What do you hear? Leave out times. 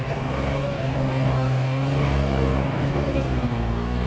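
Small Suzuki 4x4's engine working hard under load as it crawls up a rocky gully, the revs rising and falling as the driver feeds the throttle.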